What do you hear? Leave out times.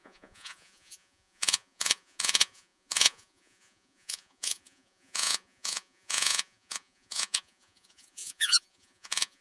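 Hand woodworking on a small box: a run of sharp knocks at irregular intervals.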